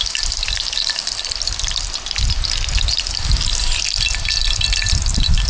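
Hot oil sizzling and crackling in a cast-iron skillet around breaded trout fillets at the end of frying. A low rumble underneath grows louder from about halfway through and becomes the loudest sound.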